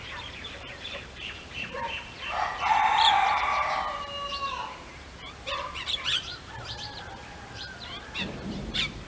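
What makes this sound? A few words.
birds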